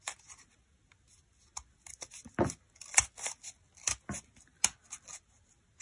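Scissors cutting through several layers of folded paper in a run of short, irregular snips.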